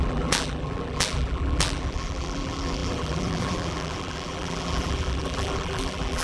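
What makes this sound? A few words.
machinery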